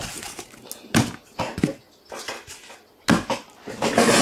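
Handling noises: a plastic-cased trading card and other items being picked up and set down on a desk, with three sharp knocks (at the start, about a second in, and a little after three seconds) and lighter taps between them, then a short rustle near the end.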